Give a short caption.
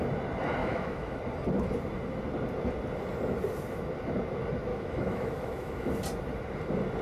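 Inside an electric commuter train running at speed: a steady rumble of the wheels on the rails, with a few brief sharper clacks.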